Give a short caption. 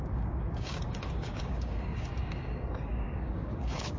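Camp cooking gear being handled: scattered light metallic clicks and knocks over a steady low rumble, with a few faint bird chirps.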